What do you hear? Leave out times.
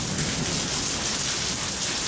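Thunder rumbling over steady rain.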